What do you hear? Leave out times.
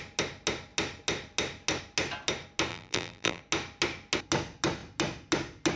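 Hammer blows on a steel punch driving the inner CV joint's tripod bearing off a Fiat 500 Abarth axle's splined shaft held in a vise.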